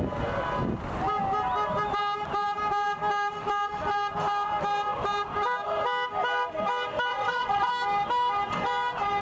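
Several car horns honking at once in short and long blasts of different pitches, overlapping, starting about a second in, over passing traffic.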